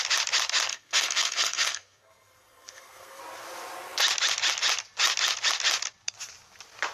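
Airsoft rifle firing two quick strings of about ten sharp shots each, roughly five a second, with a pause of about two seconds between them.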